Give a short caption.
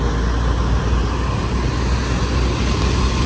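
Truck engine running under way with steady road noise, slowly growing louder.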